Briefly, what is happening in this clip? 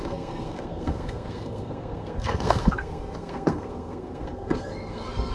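Handling noise on a small fishing boat: light knocks and taps on the hull over a steady low wash of wind and water.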